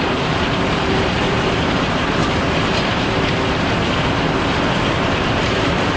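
Sawmill machinery running steadily, a dense mechanical rattle and rumble, as the chain transfer conveyor carries sawn boards off the deck.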